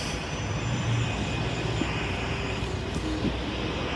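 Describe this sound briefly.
City buses and traffic running on wet, flooded pavement: a steady wash of engine hum and tyre noise.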